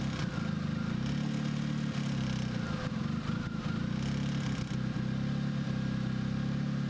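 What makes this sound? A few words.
engine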